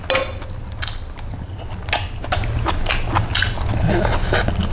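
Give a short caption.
Close-up chewing and biting of rice and stir-fried pork kidney.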